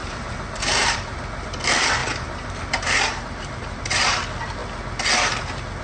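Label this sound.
scraping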